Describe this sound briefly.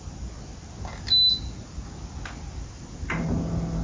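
Split air conditioner indoor unit switching on by remote.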